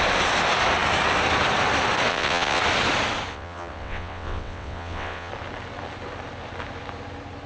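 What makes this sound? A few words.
pickup truck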